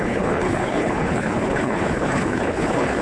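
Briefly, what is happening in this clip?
Wind rushing over the microphone of a moving vehicle, with engine and tyre noise on a wet road underneath, in one steady, unbroken rush.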